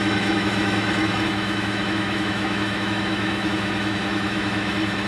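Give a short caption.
Steady low electrical hum with a few held tones and a faint hiss, unchanging throughout, like a running motor or workshop machine.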